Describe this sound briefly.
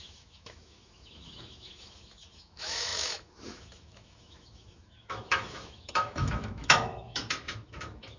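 Scattered metal clicks and knocks of hand tools and bolts as a radiator is bolted into its support.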